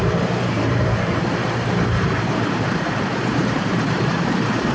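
Engine noise of a Cessna Citation X business jet's twin Rolls-Royce AE3007 turbofans as it climbs away after takeoff, a steady rushing noise heard from the ground.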